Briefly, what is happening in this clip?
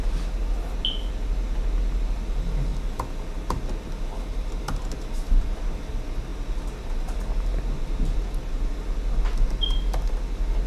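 Scattered keystrokes on a computer keyboard as code is typed, over a steady low hum.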